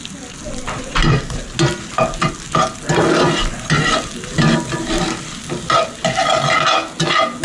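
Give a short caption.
Diced apples in butter and brown sugar sizzling in a cast iron skillet.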